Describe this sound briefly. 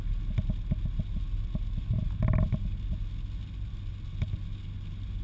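Car driving on a wet motorway, heard from inside the cabin: a steady low road and engine rumble with frequent small knocks.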